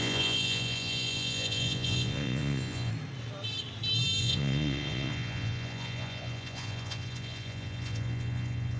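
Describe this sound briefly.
Street traffic: vehicle engines running.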